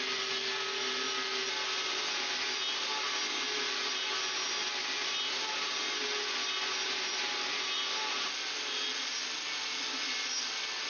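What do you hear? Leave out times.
Angle grinder fitted with a Graff Speedcutter carbide-tooth disc running steadily and cutting hickory spoke stock on a copy lathe.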